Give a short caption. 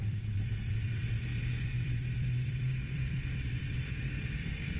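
Snowmobile engine running steadily while riding.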